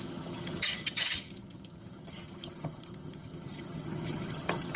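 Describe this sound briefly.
Egg frying in butter in a nonstick skillet, a light steady sizzle.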